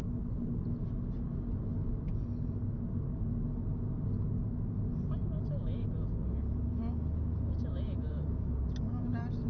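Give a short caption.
Road and engine noise inside a moving car's cabin: a steady low rumble, with an engine hum that shifts pitch a few times.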